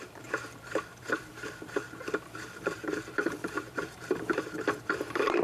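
Pool pump impeller being unscrewed by hand off the motor shaft, which is held by a wrench: a quick, irregular run of small clicks and scraping, with one louder click about five and a half seconds in.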